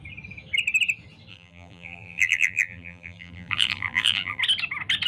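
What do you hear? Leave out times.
Female yellow-vented bulbul (trucukan) calling in repeated bursts of rapid chattering notes.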